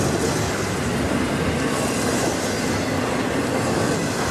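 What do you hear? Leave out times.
Double-stack container well cars of a freight train rolling past: a steady rumble of steel wheels on rail.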